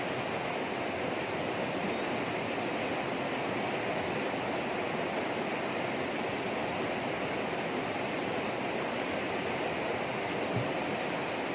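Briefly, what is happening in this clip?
Shallow river rushing steadily over rocks and rapids.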